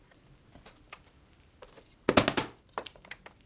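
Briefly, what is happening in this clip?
Small clicks and taps from hand work on a leaded glass panel: glass pieces, lead came and nails being handled on a wooden workbench.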